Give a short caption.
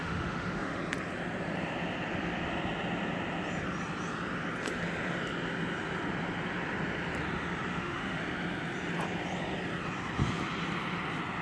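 Steady drone of an idling vehicle engine, a constant low hum under outdoor noise.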